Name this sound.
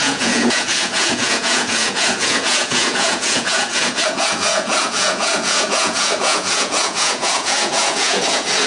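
hand saw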